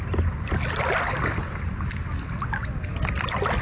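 Water splashing and trickling, with scattered sharp clicks and knocks.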